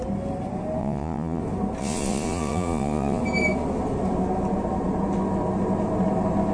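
LiAZ 6213.22 articulated city bus heard from inside while under way: engine and drivetrain hum, with a rising whine in the first second and the overall level slowly climbing as it gathers speed. A short hiss of air comes about two seconds in, followed by a few brief high-pitched tones.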